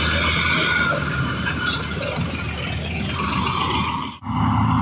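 Farm tractor diesel engines running under load, with a steady low hum. About four seconds in the sound cuts out sharply and switches to a louder, steady engine drone.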